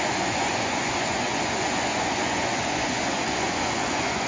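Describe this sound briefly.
Water rushing through the open spillway gates of a reservoir dam and pouring down the spillway, a steady, unbroken noise of heavy flowing water.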